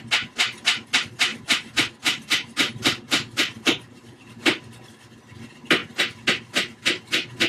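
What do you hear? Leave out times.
Hammer driving nails into a wooden 2x4 frame.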